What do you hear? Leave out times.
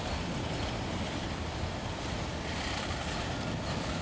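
Freight train of autorack cars rolling past at slowing speed: a steady rumble of steel wheels on rail, broken by irregular clicks and clanks as the wheels pass over rail joints.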